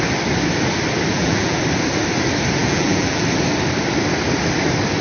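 Steady rush of a swollen, fast-flowing muddy stream: an even noise without breaks.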